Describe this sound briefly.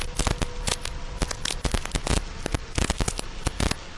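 Heavy rain pelting a vehicle's windscreen and roof, picked up by the dashcam as a dense, irregular crackle of sharp taps over a low rumble.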